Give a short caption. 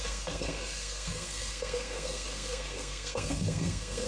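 Food sautéing in a hot pan with a steady sizzle, stirred and scraped with a spatula. There are scattered knocks of utensil on pan or plate.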